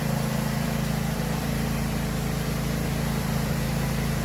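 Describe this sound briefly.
John Deere E120 lawn tractor's V-twin engine running steadily, freshly filled with new oil and sounding normal.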